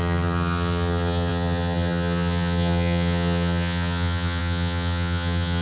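A motor running with a steady low hum and a fine regular pulse, growing louder about two seconds in.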